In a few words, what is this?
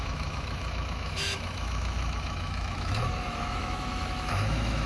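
backhoe engine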